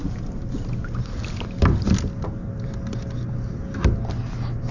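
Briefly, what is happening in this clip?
A hooked largemouth bass being worked to a landing net beside a plastic kayak: water splashes and knocks of gear against the hull, several sharp ones spread through.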